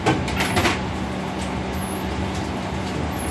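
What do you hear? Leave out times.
Commercial kitchen exhaust hood running with a steady drone and low hum.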